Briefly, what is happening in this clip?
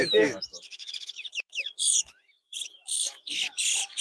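Towa-towa finches singing: bursts of rapid, high chirps and trills.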